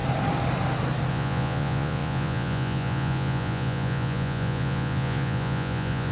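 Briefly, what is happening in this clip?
A car idling, heard from inside the car: a steady low hum.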